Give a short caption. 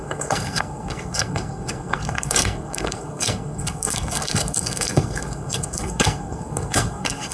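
Clear glitter slime worked by fingers, making sharp wet pops and clicks as air pockets burst.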